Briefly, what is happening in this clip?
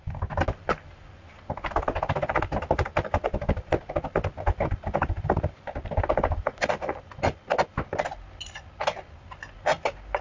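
Chef's knife chopping a bar of white chocolate on a cutting board: separate chops.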